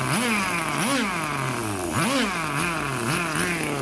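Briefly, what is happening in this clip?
Nitro glow engine of a 1/10 Tamiya RC car running with its glow-plug heater fitted.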